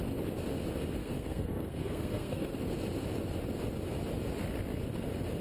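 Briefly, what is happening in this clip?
Steady wind rush and motorcycle engine and road noise from a camera mounted on a bike riding at road speed.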